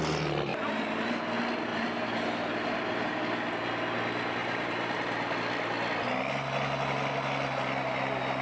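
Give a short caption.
Pulling tractor's engine running loud with a fast pulsing beat.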